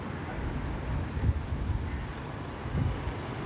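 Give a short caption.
Wind buffeting the microphone: a gusty low rumble that swells and eases.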